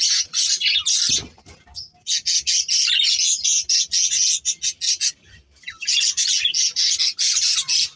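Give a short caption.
Budgerigars chattering: a rapid, high-pitched stream of chirps and warbles.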